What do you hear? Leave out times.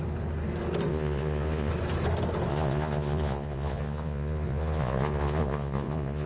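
Takeuchi TL250 track loader running steadily under load, driving a hydraulic brush cutter, with scattered cracks and snaps as the blades chop through brush and saplings.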